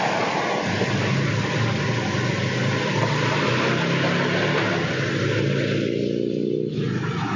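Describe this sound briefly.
Steady road-traffic noise.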